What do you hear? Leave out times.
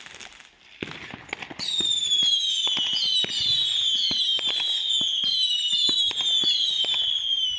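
Consumer fireworks going off: bangs and crackling.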